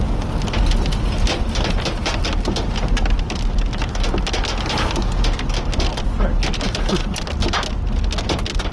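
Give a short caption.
Heavy rain pelting a car's roof and windshield, heard from inside the car as a dense patter of many small hits over a low rumble.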